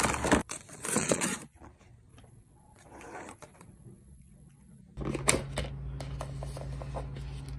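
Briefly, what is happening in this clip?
Rustling and scraping of food delivery packaging as a styrofoam cooler box and plastic-packed salad containers are unpacked, with a few sharp clicks, over a low steady hum.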